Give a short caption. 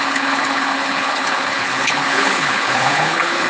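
Steady machine hum of a workshop, with a handful of sharp metallic clinks of hand tools on bolts while an engine is refitted.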